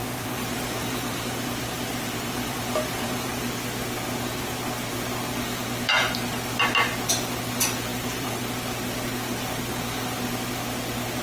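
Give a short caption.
A slotted spatula knocking against a plate and skillet while eggs are served.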